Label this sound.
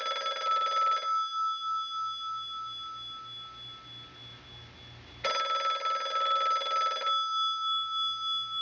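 telephone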